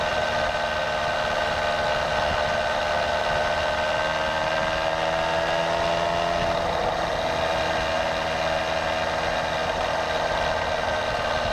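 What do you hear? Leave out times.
Motorized bicycle's small engine running under way.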